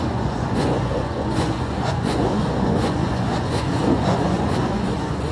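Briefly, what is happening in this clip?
Many dirt bike engines idling and blipping their throttles together, a jumble of overlapping revs with no single engine standing out, as riders wait lined up for a motocross start.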